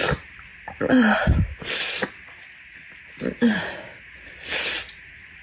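Person sneezing repeatedly in a fit of deliberately induced sneezes: a run of short breathy bursts, sneezes and sharp sniffs or gasps, the loudest about a second in.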